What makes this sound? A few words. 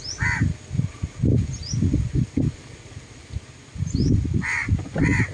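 crow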